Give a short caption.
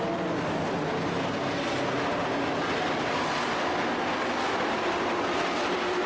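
Several dirt-track racing pickup trucks' engines running together, loud and without a break, their overlapping engine notes rising and falling against each other as the trucks race by.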